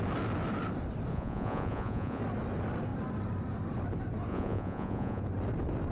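Wind buffeting an onboard microphone, with the rumble of the Taron roller coaster train running fast along its steel track. Loud and steady throughout, heavy in the low end.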